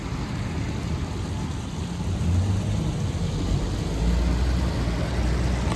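Outdoor street ambience: a steady low rumble of road traffic with a hiss over it, growing a little louder about halfway through.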